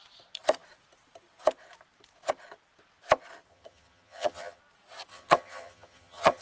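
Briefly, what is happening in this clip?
Chef's knife slicing a carrot into rounds on a thick wooden log-slice cutting board.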